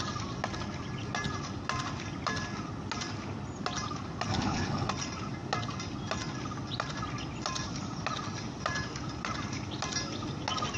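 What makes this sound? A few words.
speedball racket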